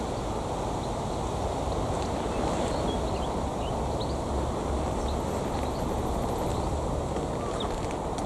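Outdoor ambience: a steady low wind rumble with faint scattered bird chirps and, about halfway through, a brief faint high-pitched rapid trill.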